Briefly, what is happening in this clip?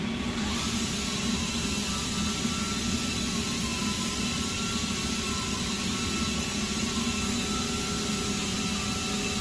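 Steady shop machinery noise with a wavering whine.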